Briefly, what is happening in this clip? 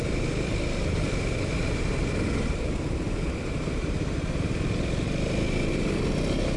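Motorcycle engine running under way, heard from the riding bike.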